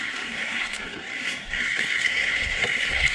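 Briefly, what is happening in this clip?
Fishing reel being cranked to bring in a hooked fish.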